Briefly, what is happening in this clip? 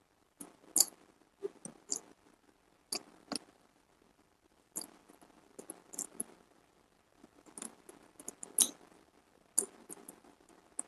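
Close-miked eating sounds of fried fish eaten by hand.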